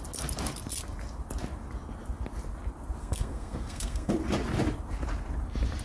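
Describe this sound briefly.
Footsteps on brick paving and scattered knocks and clicks of crates and boxes being loaded into a van, over a low, steady rumble.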